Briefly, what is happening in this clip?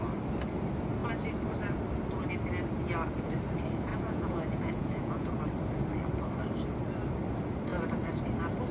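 Airliner cabin noise in flight: a steady, even rush of engine and airflow, with faint voices now and then.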